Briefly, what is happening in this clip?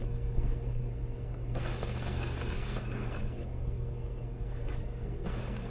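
Fujitsu fi-6130 sheet-fed document scanner feeding pages through its rollers one after another.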